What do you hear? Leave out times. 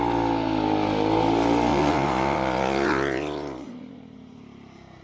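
Vespa GTS 300 single-cylinder four-stroke scooter engine through a replica Akrapovic slip-on exhaust, riding past under throttle.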